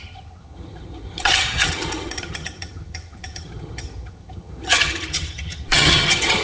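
Scattered clicks and short scraping bursts as adhesive is applied by hand to a polystyrene (HDPS) baseboard. The loudest burst comes near the end.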